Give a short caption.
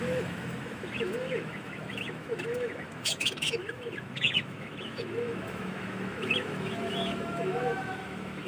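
Caged budgerigars and finches chirping and chattering, with many short high chirps and a pigeon's low, repeated cooing underneath.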